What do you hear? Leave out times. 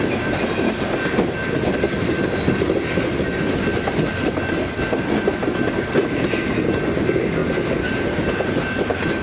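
Loaded coal cars of a BNSF freight train rolling past: a steady rumble with the clickety-clack of wheels over rail joints, and a thin steady high tone over it.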